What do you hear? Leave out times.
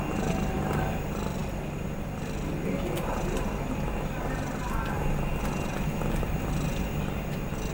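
Domestic cat purring softly and steadily while being stroked.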